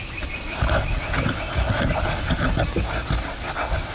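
Wooden pestle pounding wet chili-garlic paste in a mortar: dull, irregular knocks, a couple a second.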